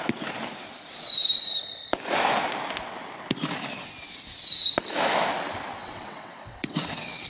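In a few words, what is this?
fireworks cake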